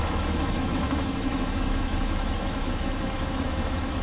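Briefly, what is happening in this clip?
Diesel engine of a Hino Blue Ribbon RC monocoque bus running steadily.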